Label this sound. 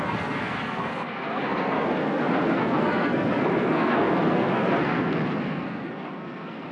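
jet aircraft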